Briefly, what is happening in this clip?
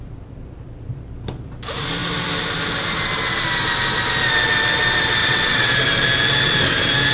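Cordless drill boring a dowel hole into a wooden rifle stock.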